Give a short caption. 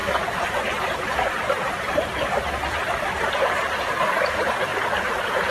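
A small stream trickling and babbling steadily, with a few faint clicks now and then.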